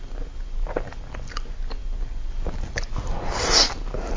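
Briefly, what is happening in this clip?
Eating a chocolate bread roll.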